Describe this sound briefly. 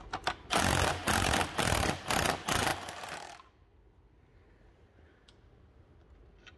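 Ratchet wrench backing nuts off the studs of an engine cover: scattered clicks.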